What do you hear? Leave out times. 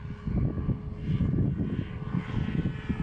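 Flex-wing ultralight aircraft's engine and propeller droning steadily as it flies overhead.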